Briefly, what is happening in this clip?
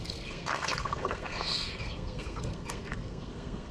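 Stand-up paddle board paddle dipping and pulling through calm river water.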